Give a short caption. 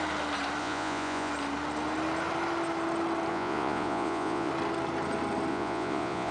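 Diesel engine of a Case 450CT compact track loader running under load.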